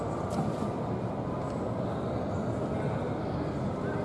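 Airport terminal ambience in a busy gate area: a steady low rumble with no clear voices, faint people's activity under it.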